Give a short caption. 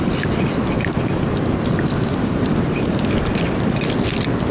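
Large kitchen knife slicing through a raw ostrich heart on a wet wooden board: soft wet squishing with scattered small clicks and a couple of sharper ticks, over a steady low rumble.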